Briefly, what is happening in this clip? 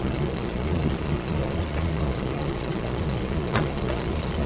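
Kashima Rinkai Railway 6000 series diesel railcar under way, heard from inside the passenger cabin: the diesel engine and the wheels on the rails make a steady running noise.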